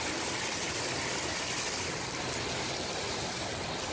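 Heavy rain pouring down onto a flooded road, a steady hiss.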